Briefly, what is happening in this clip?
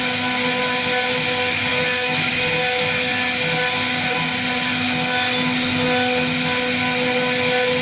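CNC wood-carving router's spindle running steadily as its bit cuts a relief pattern into a wooden door panel: an even, unchanging whine over a constant noise of cutting.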